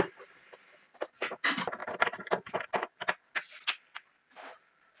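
Screwdriver working the adjustment screw of a steel concealed cup hinge on a cabinet door: a run of irregular short metal clicks and taps, densest in the middle.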